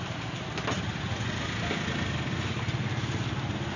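A small motor running steadily with a low hum, and one sharp click about a second in.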